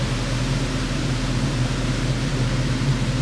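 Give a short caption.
Waterfall rushing steadily where it falls into the lake, with a low steady hum underneath.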